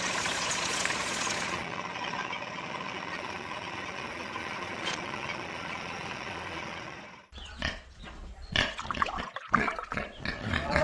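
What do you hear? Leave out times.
Small electric motor of a miniature model juicer running steadily.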